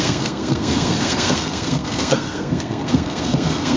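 Category 4 hurricane's wind-driven rain pelting a vehicle, with a heavy rushing noise that surges in waves every second or so over a low rumble.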